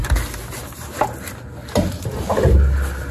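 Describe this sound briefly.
Handling noise from protective gear and a cordless drill fitted with a wire wheel: scattered knocks, scrapes and a few dull thumps, with the drill not running.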